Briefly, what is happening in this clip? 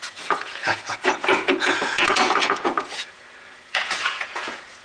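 Small metal clicks, taps and scraping as a bolt held on a magnetic pickup tool is worked down beside a car battery.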